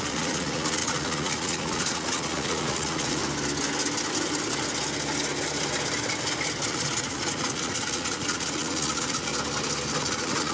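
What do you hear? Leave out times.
Compact crawler rice combine harvester running steadily as it cuts ripe rice: its diesel engine drones under the clatter of the cutter and threshing machinery.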